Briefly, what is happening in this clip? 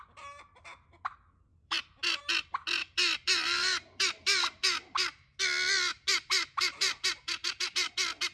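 Helmeted guineafowl alarm-calling.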